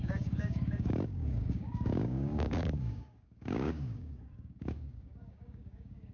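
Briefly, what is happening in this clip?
Yamaha TMAX 530 parallel-twin engine running loud through its exhaust. It is revved in several blips.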